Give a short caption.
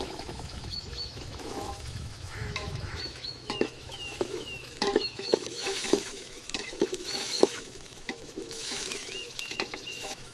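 Shallots sizzling in hot sesame oil in a large metal pot over a wood fire.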